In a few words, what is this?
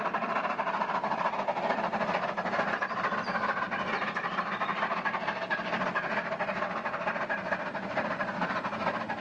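train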